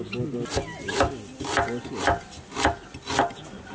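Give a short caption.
Knife chopping red onion on a wooden cutting board: a scraping slice.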